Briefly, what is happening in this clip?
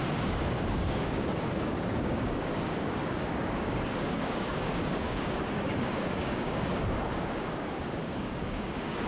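Rushing whitewater of a river rapid, a steady loud wash of water.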